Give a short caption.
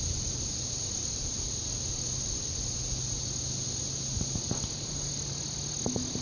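A steady, high-pitched chorus of insects in summer woodland, with occasional bouts of rustling and footfalls in leafy undergrowth.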